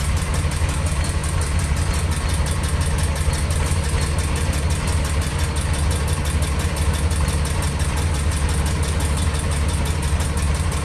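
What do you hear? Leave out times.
A boat engine idling steadily: a deep, even rumble with a fast regular beat.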